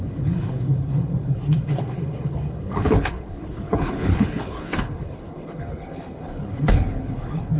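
Clicks and knocks of a swivelling washroom basin and its cupboard flap being handled and swung aside, with four sharp knocks, the loudest about three seconds in and another near the end, over a low murmur of voices.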